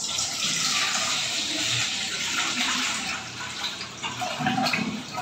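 Milk being poured from a steel milk can through a small strainer into a stainless steel bowl: a steady splashing stream of liquid that thins out in the second half as the pour slows.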